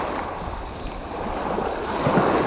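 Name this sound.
sea waves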